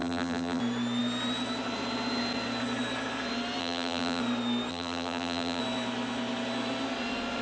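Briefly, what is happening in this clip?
Craftsman table saw running, ripping 2x4 lumber lengthwise. The motor's whine wavers and shifts in pitch as the blade takes the load of the cut.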